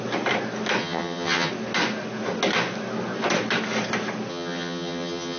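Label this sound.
clicking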